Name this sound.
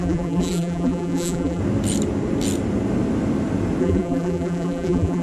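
ratchet wrench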